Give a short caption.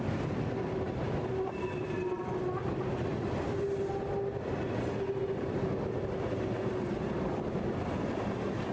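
Loaded freight cars of a long train rolling past at close range, a steady rumble of steel wheels on rail with clickety-clack over the joints. A wavering steady whine rides on top through much of it, typical of wheel flanges squealing on the curve.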